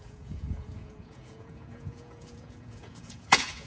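XL bully puppies scuffling and playing around a person's feet, giving faint knocks and rustles. A single sharp click comes near the end.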